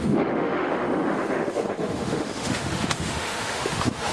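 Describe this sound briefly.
Wind gusting hard on the microphone aboard a Pearson 36 sailboat under way, with water rushing along the hull beneath it.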